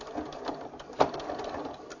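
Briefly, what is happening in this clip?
Electric domestic sewing machine stitching a hem in cotton fabric. It runs in spurts, its motor whine rising and falling as the speed changes.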